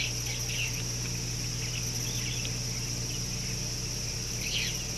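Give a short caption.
Outdoor bush ambience.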